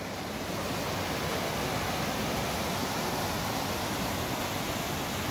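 Fast-flowing rocky mountain stream rushing over boulders in white-water rapids: a steady rush of water that grows a little louder over the first second, then holds even.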